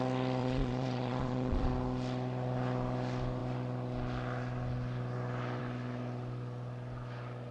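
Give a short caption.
Beechcraft A36 Bonanza's six-cylinder piston engine and propeller at takeoff power.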